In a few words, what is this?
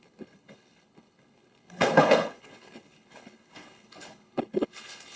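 rotary tool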